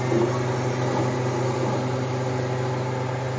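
DTF printer setup running mid-print: a steady low machine hum.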